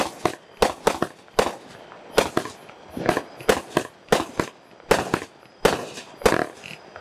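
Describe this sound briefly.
A 25-shot, 200-gram consumer fireworks cake (Dominator Purple Party) firing its shots in quick succession.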